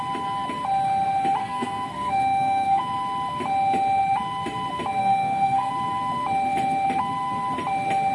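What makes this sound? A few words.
level crossing alarm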